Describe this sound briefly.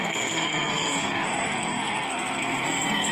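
High whine of RC model tractors' electric motors and gearboxes, rising and falling with speed, over the steady din of a busy exhibition hall.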